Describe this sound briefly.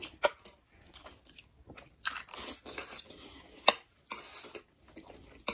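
Close-up eating sounds of spicy ramen noodles.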